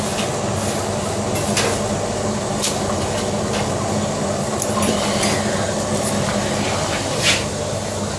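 Noodles boiling in a stainless steel pasta pot: steady bubbling at a full boil, over a constant low hum, with a few light clicks.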